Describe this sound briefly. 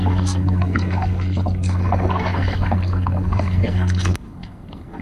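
Kayak paddle strokes dipping and splashing in the water.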